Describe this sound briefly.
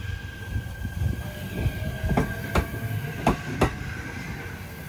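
JR East E127-series electric train pulling out of the platform.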